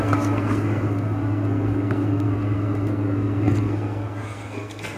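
A steady low hum with a faint steady whine above it, easing a little after about four seconds, and a short knock just before the end.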